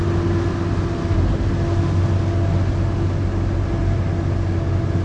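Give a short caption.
Steady propeller hum of a small hovering camera drone, with a low rumble underneath.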